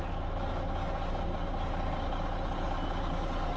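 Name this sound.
bulldozer engine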